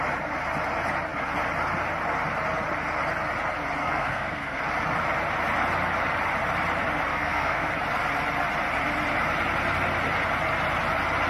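KamAZ truck's V8 diesel engine running steadily under load as the truck drives through water lying over river ice, with a continuous wash of churned water.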